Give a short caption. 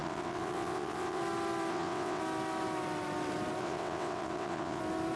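The four HGLRC 1303.5 4500kv brushless motors and propellers of a 4-inch FPV quadcopter whining in flight, picked up by the onboard camera.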